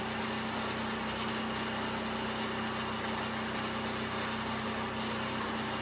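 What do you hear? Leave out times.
Plastic film agglomerator for PP/PE film running steadily as film is fed in: a constant strong hum with steady tones over an even rushing noise.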